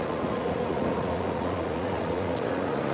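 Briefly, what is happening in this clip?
Steady background chatter of many voices blending together, with a faint steady hum underneath.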